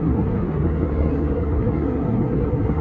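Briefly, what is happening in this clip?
Steady cabin noise of an Airbus A321 airliner in cruise, heard from inside the cabin: an even rush with a few steady low hums running through it, unchanging throughout.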